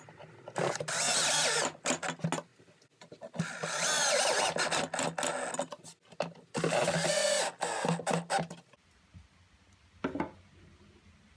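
Cordless drill driving pocket-hole screws into pine boards: three runs of a second or two each, the motor pitch wavering under load.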